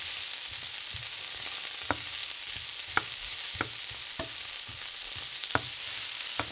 Sound effects > Objects / House appliances
Sizzling food 05
Kitchen cooking sound recorded in stereo. Stirred with wooden spoon.
Cooking, Food, Household, Kitchen